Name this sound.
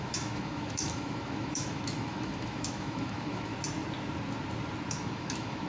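wok stir-frying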